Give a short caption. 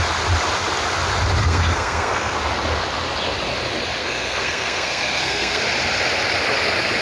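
Steady rush of running stream water.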